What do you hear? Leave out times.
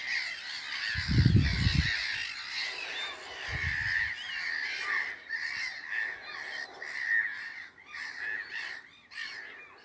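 A busy chorus of many small birds chirping and singing continuously.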